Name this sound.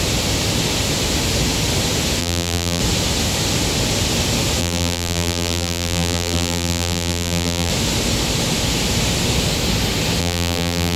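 rushing water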